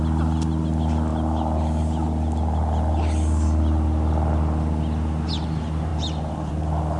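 A steady low mechanical hum with a few evenly spaced overtones, with two brief faint high chirps about five and a half seconds in.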